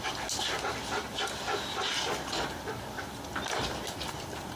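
A dog panting, with sharp clicks and rattles of metal harness buckles and rings being handled and fastened; one louder click comes nearly four seconds in.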